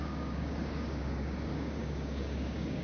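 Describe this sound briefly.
Caterpillar wheel loader's diesel engine running steadily as it drives with a log grapple, a constant low rumble.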